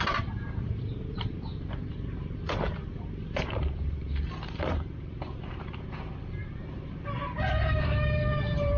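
A large knife chopping into a young jackfruit: four sharp strikes spread over the first five seconds. Near the end a rooster crows, one long call that falls slightly in pitch.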